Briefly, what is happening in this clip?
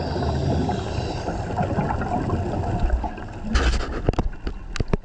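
Underwater sound of a diver breathing from a regulator.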